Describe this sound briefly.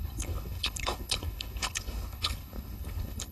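A person chewing fried chicken gizzards close to the microphone, with a continuous run of quick, crisp, irregular crunches.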